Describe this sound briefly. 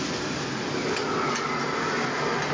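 Steady, loud noise of food cooking on a large commercial flat-top grill.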